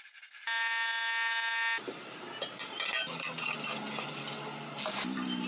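Square steel-tube legs being fitted into the sockets of a steel barbecue body made from a gas cylinder: sharp metal clicks and knocks, loudest about two and a half to three and a half seconds in. Before that, a steady pitched tone with many overtones sounds for about a second and a half and stops abruptly.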